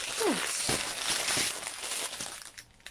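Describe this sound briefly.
Clear plastic bag and the small plastic packets of diamond-painting drills inside it crinkling as they are handled and tipped out.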